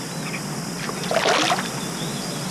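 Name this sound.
water ambience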